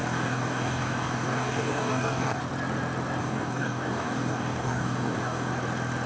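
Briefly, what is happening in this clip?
A motor vehicle's engine running steadily at constant speed, a close, even hum.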